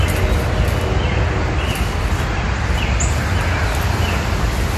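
Outdoor ambience: a steady low rumble of wind on the microphone, with small birds chirping faintly now and then and one higher chirp about three seconds in.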